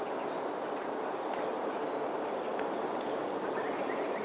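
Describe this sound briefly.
Steady outdoor ambience: an insect chorus holding several high, steady tones over a low, even background hum. A few brief high bird calls cut in.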